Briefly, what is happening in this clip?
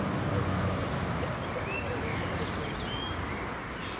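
Small birds chirping and singing in short, scattered calls over a steady low background hum.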